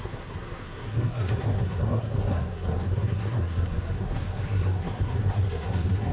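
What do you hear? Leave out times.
Siemens Avenio tram running along the rails, heard from inside the driver's cab: a steady low rumble of wheels and running gear.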